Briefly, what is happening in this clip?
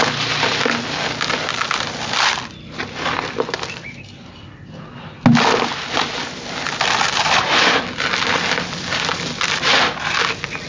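Dry sand-cement chunks crumbling between bare hands and gritty cement powder pouring and being raked in a tub: a dense, crunchy crackling.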